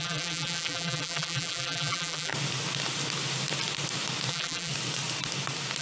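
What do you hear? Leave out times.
Wood fire in a fireplace crackling.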